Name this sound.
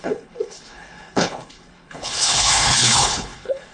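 curtain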